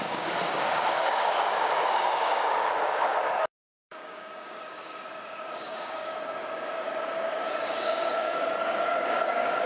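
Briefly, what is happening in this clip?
Container freight train hauled by a Class 90 electric locomotive passing at speed: a steady loud rumble of wagons on the rails, with faint high ringing tones.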